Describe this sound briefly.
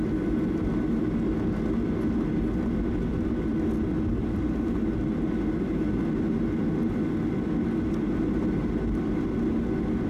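Steady cabin noise of a Boeing 737-800 airliner in flight: a loud, even drone of its CFM56 turbofan engines and the airflow, with a few faint steady hums above it.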